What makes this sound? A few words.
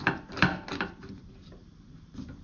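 pipe fitting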